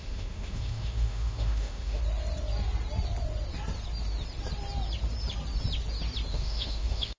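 Chickens clucking, with a quick run of high, falling chirps through the second half over a low rumble; the sound cuts off suddenly near the end.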